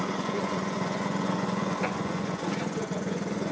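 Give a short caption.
Small internal-combustion engine of a miniature ride-on locotracteur running steadily as the locomotive moves slowly.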